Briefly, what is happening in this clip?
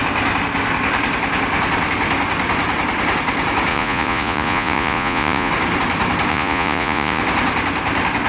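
Diesel engine running steadily, driving a rice milling machine as grain from a sack is poured into its hopper.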